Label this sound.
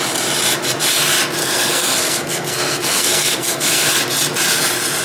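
hand sanding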